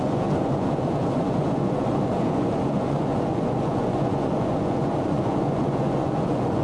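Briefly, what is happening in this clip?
Steady cabin noise inside a Boeing 777-300ER in flight: the even, low rush of airflow over the fuselage and the GE90 engines, unchanging throughout.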